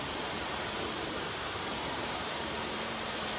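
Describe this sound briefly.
Grout-cleaning machine spraying pressurized water onto bathroom tile grout, a steady rushing hiss at an even level throughout.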